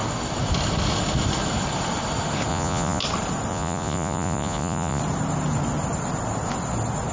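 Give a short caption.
Steady high-pitched, finely pulsing chorus of insects, over a low even background hum, with a few faint clicks.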